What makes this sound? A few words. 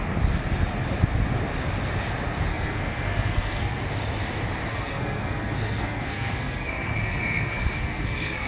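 traffic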